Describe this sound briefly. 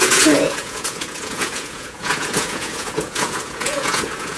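Wrapping paper crackling and tearing as a child unwraps a Christmas present, in several short sharp bursts.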